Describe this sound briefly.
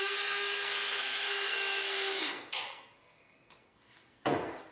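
Cordless drill/driver driving a screw into a glued wooden frame joint.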